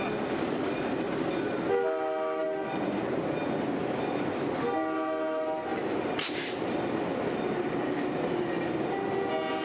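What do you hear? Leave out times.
MLW-built Alco diesel locomotive passing slowly with a train of hopper cars, its engine and wheels rumbling steadily on the rails.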